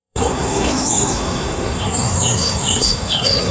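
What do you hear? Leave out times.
Small songbird singing a rapid series of high, thin notes, each sliding down in pitch, repeated over and over.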